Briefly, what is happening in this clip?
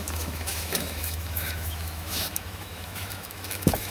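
Hands handling wire and a plastic heat-shrink crimp butt connector while a stripped wire is pushed into it.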